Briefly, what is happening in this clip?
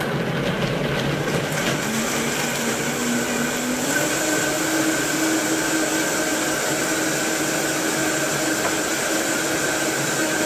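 Vitamix blender motor running loud, blending soaked almonds and water into almond milk.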